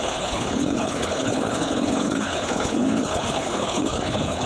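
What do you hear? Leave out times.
Enduro dirt bike engine revving in short throttle bursts, rising and falling in pitch, as the bike picks its way over rocks on a steep trail.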